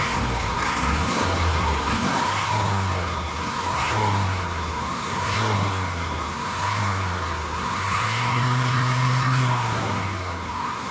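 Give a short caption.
Isuzu Elf truck's engine idling steadily.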